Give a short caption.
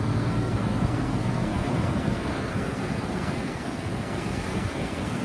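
A vehicle's engine running as it drives through deep floodwater, with a steady wash of water against the vehicle, heard from inside the cab. The engine note rises and falls a few times.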